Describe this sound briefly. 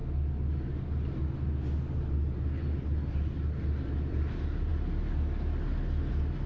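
Diesel locomotive hauling a long freight train, a steady low drone with no break.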